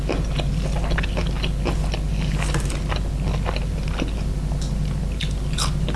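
Close-miked chewing and biting of KFC fried chicken and French fries, with scattered small crunches and wet mouth clicks over a steady low hum.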